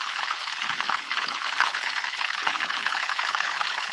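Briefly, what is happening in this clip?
Fish frying in a pan of hot oil, sizzling steadily with fine crackles.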